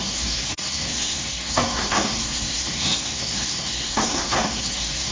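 Marinated chicken quarters sizzling, meat side down, on the hot grates of a gas grill: a steady hiss.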